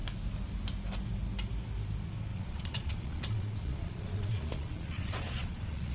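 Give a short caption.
Irregular light metal clicks and clinks of a hand wrench working the bolts on a Bajaj CT100's engine case and footrest mount, over a steady low hum.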